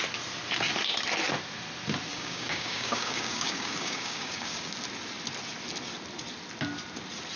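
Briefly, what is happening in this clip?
Cookware clatter: a plastic measuring spoon knocking against a container and a stainless skillet, and a wooden spatula stirring and scraping the pan.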